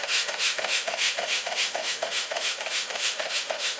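Pump spray bottle of MAC Charged Water facial hydrating mist being spritzed over and over in quick succession, a rapid even train of short hissing puffs about four a second.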